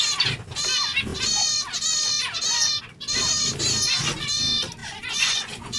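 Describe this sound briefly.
A flock of zebra finches calling together.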